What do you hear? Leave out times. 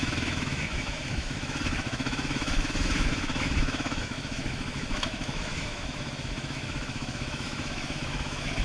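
Yamaha WR250R's single-cylinder four-stroke engine running while riding a dirt trail, the revs rising and falling with the throttle. It gets louder.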